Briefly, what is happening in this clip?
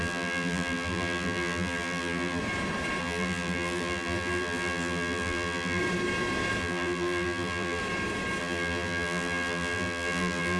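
Coal hopper cars of a freight train rolling through a grade crossing, their wheels clacking and rumbling on the rails.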